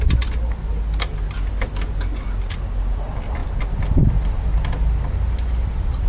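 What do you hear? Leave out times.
Scattered small clicks and taps of wires and metal parts being worked by hand inside a small electrical breaker panel as the neutral and ground wires are tied in, over a low wind rumble on the microphone.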